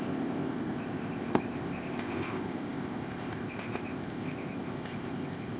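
Outdoor backyard ambience: a steady low rumble with a faint, high chirping repeated in short runs, and one sharp click about one and a half seconds in, followed by a softer one.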